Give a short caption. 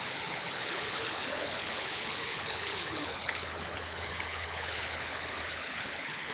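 Rain falling steadily, with many sharp ticks of individual drops landing close by over an even hiss.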